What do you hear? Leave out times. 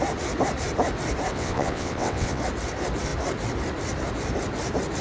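Red-handled hand pruning saw cutting through a wooden branch.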